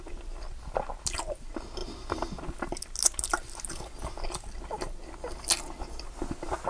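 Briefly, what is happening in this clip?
Chewing of crispy-skinned chicken drumsticks in butter chicken sauce: irregular mouth smacks and clicks.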